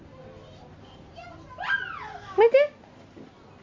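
A young child's voice: a high-pitched squeal that rises and falls about two seconds in, then a few short, loud vocal sounds.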